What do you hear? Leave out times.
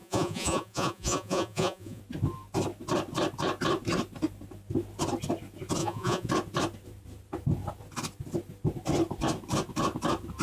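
Kitchen knife cutting capsicum on a chopping board.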